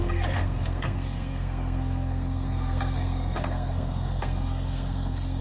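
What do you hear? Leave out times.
JCB 3DX backhoe loader's diesel engine running steadily as the backhoe digs.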